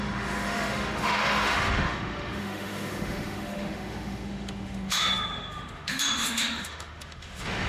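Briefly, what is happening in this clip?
John Deere utility tractor's diesel engine running steadily.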